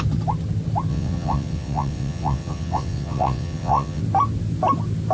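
White-breasted waterhen calls: a quick rattle of notes ends just after the start, then a string of short falling calls follows, about two a second, growing louder and closer-set from about three and a half seconds in.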